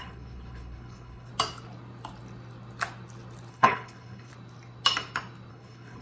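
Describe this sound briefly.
A metal fork knocks against a glass mixing bowl in sharp, separate clinks while it stirs meat sauce through zucchini noodles, with soft wet stirring sounds.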